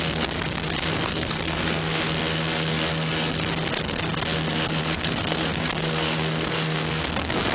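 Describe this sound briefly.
The twin 9.5 hp Rotax two-stroke engines and propellers of a Lazair ultralight droning steadily in flight.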